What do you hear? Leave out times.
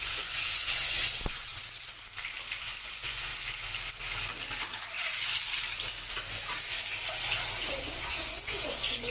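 Peeled hard-boiled eggs frying in hot oil in a steel kadhai: a steady sizzle full of fine crackles.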